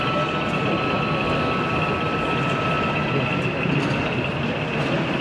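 Steady background noise of a busy exhibition hall, with a constant high-pitched hum running under it.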